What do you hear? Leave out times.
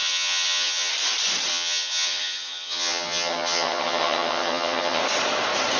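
SPA FireSense+ fire suppression system, with its bottle mounted upside down, discharging 4Fire Universal agent through its nozzles in a continuous loud hiss.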